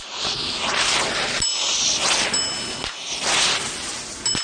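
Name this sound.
e-match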